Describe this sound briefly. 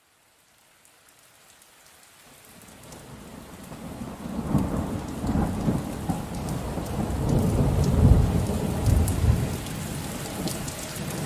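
A thunderstorm.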